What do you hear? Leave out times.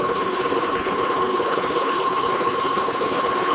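Lagun vertical milling machine's spindle turning a 1/4-inch end mill at 2500 RPM as it cuts a slot through a plastic block under power feed: a steady machine hum with a high whine.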